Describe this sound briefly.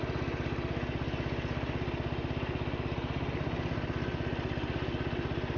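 A 13-horsepower lawn tractor engine running steadily as the tractor drives along, its exhaust beating evenly and quickly.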